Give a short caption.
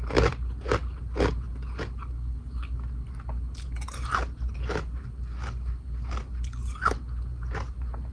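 Powdery ice dumplings being bitten and chewed.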